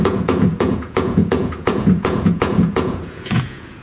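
Hammer tapping a metal bar stock workpiece held in a milling-machine vise, a quick run of light, evenly spaced taps, about three a second, that stop about half a second before the end. The taps seat the bar down flat onto the Teflon strips used in place of parallels.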